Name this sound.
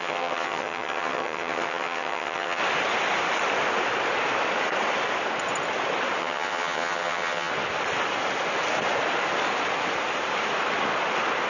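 ocean waves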